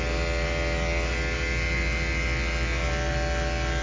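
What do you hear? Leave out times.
Electric dog grooming clipper running with a steady hum as it clips a dog's coat.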